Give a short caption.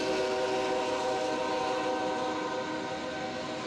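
Norfolk Southern diesel locomotive's chord air horn sounding four blasts as it leads a freight train past.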